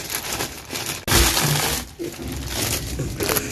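Plastic bread bag crinkling as hands open it and reach in for the bread, with one sharper, louder crackle about a second in.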